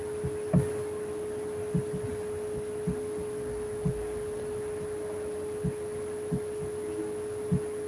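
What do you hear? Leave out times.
A steady hum held at one pitch.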